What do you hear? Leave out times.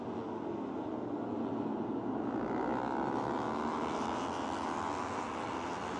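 A pack of Grand Prix racing motorcycles passing at speed, many engines at high revs overlapping into one loud, dense sound.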